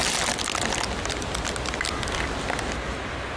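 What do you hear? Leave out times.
Rural outdoor ambience.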